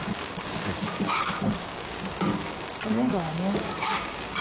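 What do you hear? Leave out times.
Grated old-pumpkin pancakes sizzling in oil on an iron cauldron-lid griddle (sotttukkeong), a steady frying hiss. Metal and wooden utensils scrape and clink sharply several times as the pancakes are pressed and oil is spooned on.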